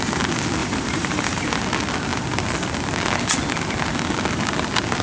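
A golf ball struck once with a 56° wedge on a short chip shot: a single sharp click about three and a half seconds in, over steady background noise.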